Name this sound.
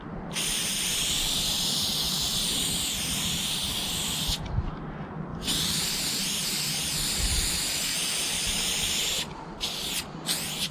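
spray can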